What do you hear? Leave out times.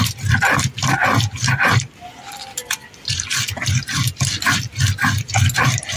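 Chopped onions being ground on a stone slab (sil-batta) with a hand-held grinding stone.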